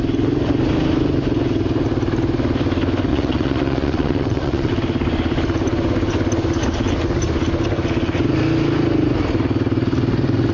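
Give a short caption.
Yamaha ATV engine running steadily under load while riding a dirt trail, its pitch rising and dipping slightly with the throttle.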